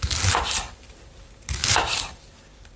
Sound of someone who is cutting vegetables (chicory). Sound recorded with a ZOOM H4N Pro.
Son de quelqu’un qui coupe des légumes (endive). Son enregistré avec un ZOOM H4N Pro.